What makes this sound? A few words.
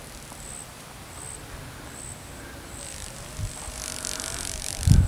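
wind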